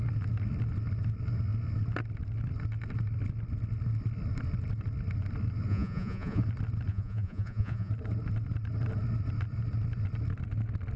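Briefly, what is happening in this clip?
Rushing wind on the microphone and the steady rolling rumble and rattle of an enduro mountain bike's knobby tyres on loose gravel, heard from a camera mounted on the bike as it descends at speed.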